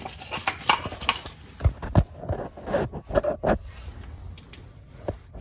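Scattered knocks, taps and rustling from someone shifting about and handling parts and tools under a vehicle, with a cluster of louder knocks about two to four seconds in.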